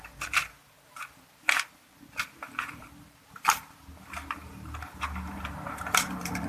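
Light plastic clicks and taps, irregular and scattered, from plastic mechanical pencil parts and a fishing-float stick being handled against each other. A low rumble swells near the end.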